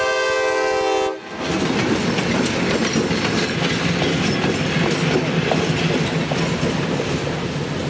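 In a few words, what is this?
train horn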